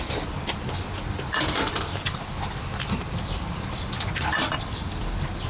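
A metal spoon clinking against the bowls twice, about one and a half and four and a half seconds in, with faint chewing between.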